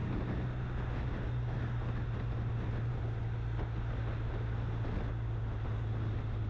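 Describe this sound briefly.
A motor running at a steady speed, a low drone, with wind noise over it.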